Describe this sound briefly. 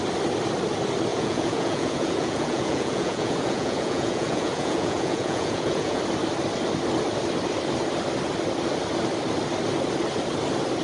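Water spilling over the tops of wooden canal lock gates and splashing into the lock chamber below, a steady rushing without let-up.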